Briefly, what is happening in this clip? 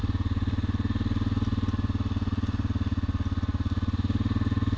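ATV engine running as the quad rides over a rocky gravel creek bed. The engine note shifts several times with the throttle, and the tyres crunch over loose stones.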